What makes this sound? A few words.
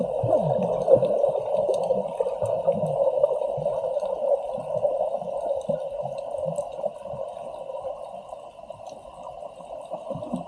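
water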